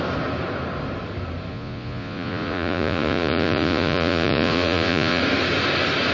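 A steady, broad rushing noise from a recorded soundscape played as accompaniment to a dance, fading about one and a half seconds in and then swelling back.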